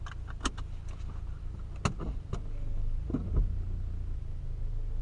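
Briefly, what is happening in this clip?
Volkswagen Polo's engine idling, heard inside the cabin as a steady low rumble, with a few sharp clicks from handling inside the car.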